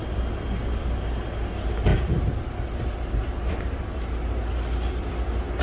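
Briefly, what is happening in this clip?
PATH train car rolling through an underground station, heard from inside the car: a steady low rumble of wheels on rail.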